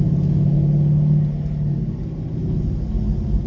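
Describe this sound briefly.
Ford Mustang GT's V8 engine heard from inside the cabin while driving, a low drone over road rumble.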